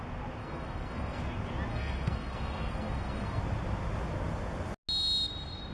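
Distant shouts of youth football players and spectators over a steady low rumble. About five seconds in, the sound drops out for a moment at a cut, then comes a short, shrill referee's whistle blast.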